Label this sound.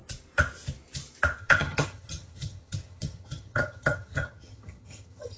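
mortar and pestle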